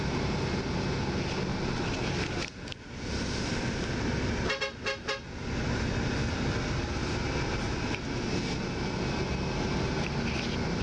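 Steady drone of a Hyundai Universe coach moving in traffic, heard from inside the cabin. About five seconds in, a vehicle horn sounds three quick toots.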